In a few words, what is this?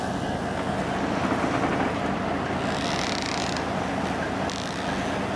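machine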